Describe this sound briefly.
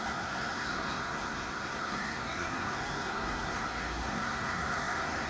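Electric hair clippers with a guard attached, running with a steady, unbroken buzz while cutting short hair on the sides and back of a head.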